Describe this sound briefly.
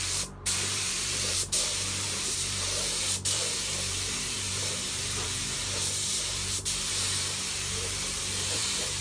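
Gravity-feed spray gun with a 1.8 tip hissing as it sprays anti-rust primer, in passes broken by many short pauses where the trigger is let go. A low steady hum runs underneath.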